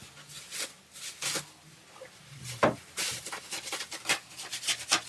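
Plastic bubble-wrap packaging rustling and crinkling in short bursts as it is pulled off a new scooter, with a sharper knock about two and a half seconds in.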